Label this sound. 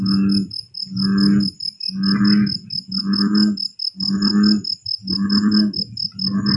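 animal call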